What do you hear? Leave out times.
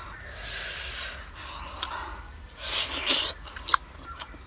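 Steady high-pitched drone of insects in tropical rainforest, with frequent irregular sharp clicks and a handful of short rustling or scraping noises.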